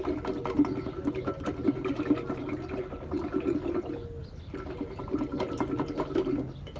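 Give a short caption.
Yogurt and cold water being churned in a steel pot with a hand-spun plastic churner.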